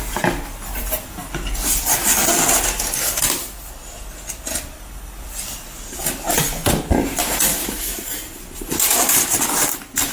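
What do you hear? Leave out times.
Cardboard box being opened by hand: tabs and flaps pulled, card rustling, scraping and knocking against a stone tabletop. Later comes a longer rubbing with a short rising squeak as the polystyrene foam insert is worked out of the box.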